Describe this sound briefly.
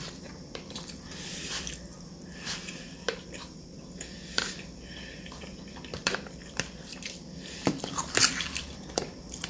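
Close-up chewing and mouth sounds of a person eating rice, beans and corn, with scattered sharp clicks of a metal fork scraping and tapping in a plastic tub, over a low steady hum.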